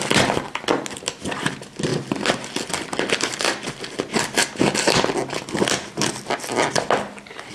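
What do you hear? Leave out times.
Packing tape on a cardboard shipping box being slit with a knife and peeled back, with crinkling of the tape and paper wrapping: a run of irregular crackles, scrapes and small rips.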